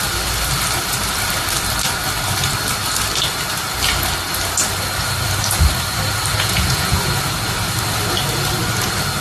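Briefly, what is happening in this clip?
Seeni paniyaram (sweet rice-flour and sugar fritters) deep-frying in hot oil in a pot: a steady bubbling fizz with scattered small pops and crackles.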